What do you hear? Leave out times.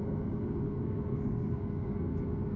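Jet airliner cabin noise heard from a window seat: the engines' steady low rumble with a constant hum over it, neither rising nor falling.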